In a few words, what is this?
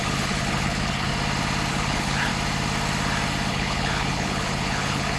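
sawmill engine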